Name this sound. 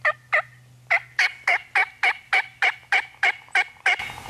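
turkey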